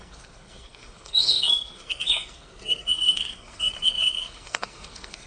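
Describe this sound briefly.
A songbird singing outdoors.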